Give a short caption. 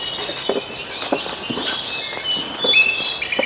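Songbirds chirping and singing, many short calls overlapping, with light footsteps on stone steps as scattered soft knocks beneath.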